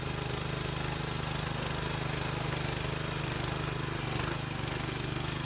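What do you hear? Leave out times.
RURIS 731K ACC power tiller engine running steadily under load while pulling a plow through the soil.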